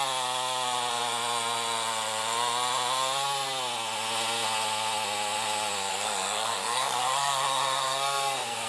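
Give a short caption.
New West 588 two-stroke chainsaw, tuned up and run without a muffler, cutting into a hardwood trunk under load. Its pitch sags and recovers as the chain bites.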